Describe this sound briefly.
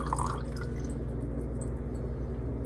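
Acid poured from a glass graduated cylinder into a glass beaker.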